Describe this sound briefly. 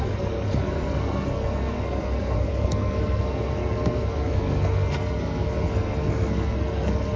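A steady low mechanical rumble with a faint constant hum above it, unchanging throughout.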